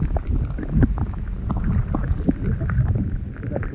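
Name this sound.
wind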